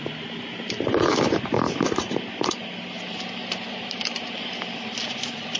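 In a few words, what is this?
paper sheet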